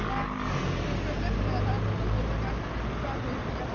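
Indistinct voices over a loud, steady low rumble of outdoor background noise.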